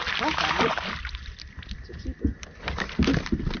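A hooked crappie thrashing and splashing at the water's surface beside the boat as it is reeled in, with a loud burst of splashing in the first second and smaller scattered splashes about three seconds in.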